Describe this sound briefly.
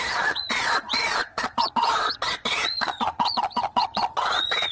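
White-breasted waterhen lure call.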